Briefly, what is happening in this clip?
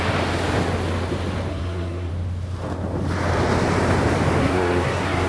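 Surf breaking on a beach.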